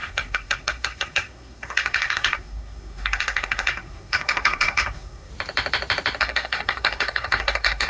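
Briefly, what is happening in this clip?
Custom 60% mechanical keyboard being typed on: a Bakeneko60 case with an FR4 plate, Zaku switches lubed with Krytox 205g0 and fitted with Deskeys films, and GMK Godspeed Columbia keycaps.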